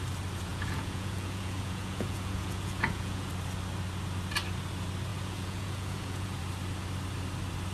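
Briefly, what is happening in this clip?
A steady low hum under a handful of short, sharp metallic clicks and taps, spread out, from handling the Acura RDX's front brake caliper as it is seated loosely on its bracket.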